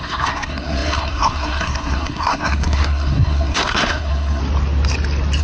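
Scallop shells clicking and scraping against each other and on wet sand as they are picked up by hand, with a louder clattering rustle just under four seconds in, over a steady low rumble.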